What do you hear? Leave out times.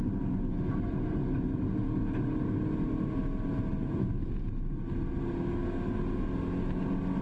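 Mazda2's 1.5-litre four-cylinder engine pulling hard at high revs, pitch climbing in long sweeps with a few brief lifts, heard inside the cabin over wind and tyre noise.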